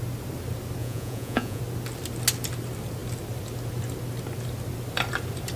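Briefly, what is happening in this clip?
Scattered small clicks and taps of a metal measuring cup and plastic bottles being handled while hydrogen peroxide is measured and poured into a plastic water bottle, over a steady low hum.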